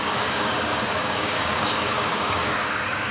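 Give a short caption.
Steady rushing-air hiss from a hot air rework station blowing on a flux-covered logic board, over the running fan of a fume extractor.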